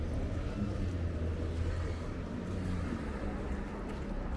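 Road traffic on a busy city street: a steady low hum of vehicle engines.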